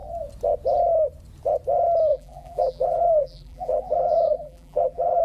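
Caged spotted dove cooing repeatedly. Each phrase is a short note followed by a longer coo that drops at the end, about one phrase a second.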